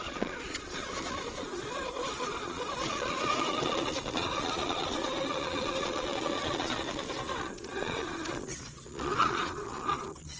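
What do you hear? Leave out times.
13-turn Holmes Hobbies Crawlmaster Sport brushed 540 motor and gear drivetrain of a 1/10 scale RC crawler whining as it creeps over a course, the pitch rising and falling with throttle.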